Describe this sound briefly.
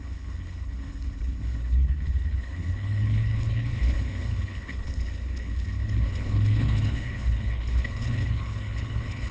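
Land Rover Defender driving over sand dunes, its engine and running gear heard from a bonnet-mounted camera as a low rumble that swells and eases with the throttle, with a few sharper jolts along the way.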